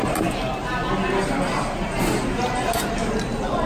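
Restaurant background chatter, with two sharp clinks of a metal ladle against a stainless steel soup pot: one just after the start and one near three seconds in.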